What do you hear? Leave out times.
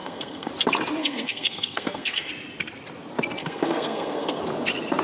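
Tennis rally on a hard court.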